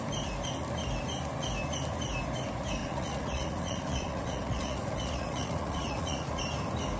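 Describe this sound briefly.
Marinated chicken pieces sizzling steadily on a wire grill over a charcoal chulha.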